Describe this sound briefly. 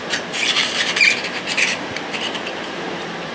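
A blade cutting through rubber sole sheet, trimming the excess new sole off around the edge of a sandal.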